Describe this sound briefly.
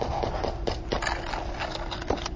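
Rustling and crunching, as of movement through dry undergrowth.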